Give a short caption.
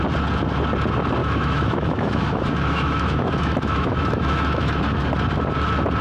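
Wind buffeting the microphone over the steady engine and road noise of a moving open-backed passenger vehicle.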